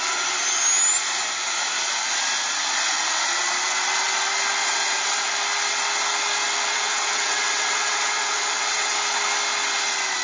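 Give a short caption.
JetCat SPT 15-RX model turboprop engine in a large-scale Pilatus PC-21 model, running up on the ground.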